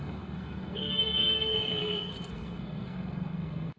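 Steady low hum of a vehicle, with a held higher-pitched tone from about a second in until about two and a half seconds. The sound cuts off abruptly just before the end.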